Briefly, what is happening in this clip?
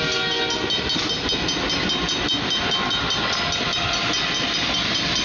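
VIA Rail Ocean passenger cars rolling past close by, their wheels rumbling and clacking over the rails.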